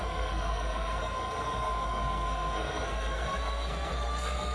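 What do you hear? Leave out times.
Norfolk Southern 6814, a former Burlington Northern EMD SD60M, leads an SD60 past with a freight train. The diesel locomotives are running.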